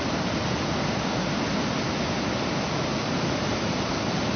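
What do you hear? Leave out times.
Steady rush of floodwater pouring over a lake's stepped overflow weir, the tank spilling its surplus after heavy rain.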